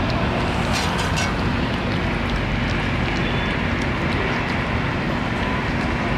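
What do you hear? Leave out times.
A cat eating from a metal bowl.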